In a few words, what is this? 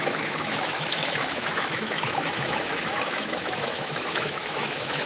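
running water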